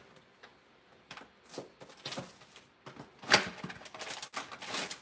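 Plastic wrapping being torn and crinkled open on a sealed trading-card display box: scattered clicks and rustles, the loudest snap about three and a half seconds in.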